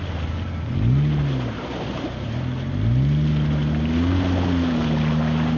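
Jeep Wrangler engine revving up and down as it crawls through deep mud: a short rev about a second in, then a longer rise from about three seconds that holds. Muddy water sloshes and splashes around the tyres.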